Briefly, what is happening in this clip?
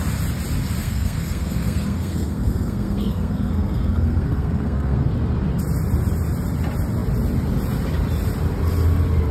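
Chakuli (rice-batter crepes) sizzling on a large hot griddle: a steady hiss over a steady low rumble.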